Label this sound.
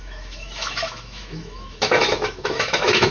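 water pouring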